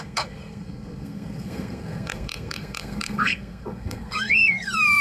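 Javan myna (jalak kebo) singing: three sharp clicks, then a quick run of about six clicks, and near the end a whistle that slides up, drops and holds on a steady note.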